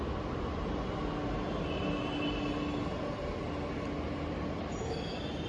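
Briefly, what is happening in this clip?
Bombardier-built Delhi Metro train pulling into an elevated station and braking to a stop, a loud, steady rumble of wheels and running gear.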